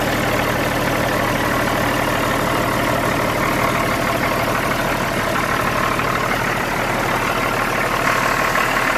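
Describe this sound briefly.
Cummins ISX inline-six diesel of a heavy truck idling steadily.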